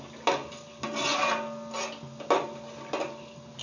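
A ladle scraping against the bottom of a large metal cooking pot as whole spices are stirred in oil, in about four separate strokes, the second one longer.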